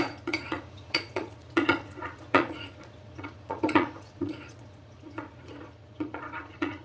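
Spoon stirring melted butter with garlic paste and chopped coriander in a small bowl, clinking and scraping against the bowl about once or twice a second, the strokes fainter in the second half. A steady low hum runs underneath.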